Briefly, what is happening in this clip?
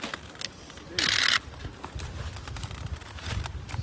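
Camera gear being handled.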